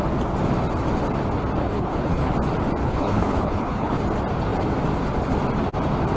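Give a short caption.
Steady road and engine noise of a vehicle cruising at highway speed, picked up by a dash cam inside the cab, with a couple of faint ticks.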